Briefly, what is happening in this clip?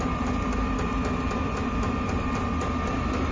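VEVOR 8 kW all-in-one diesel air heater running: a steady blower whine with the fuel pump ticking evenly.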